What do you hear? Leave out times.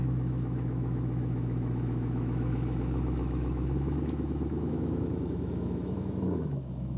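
Car engine starting.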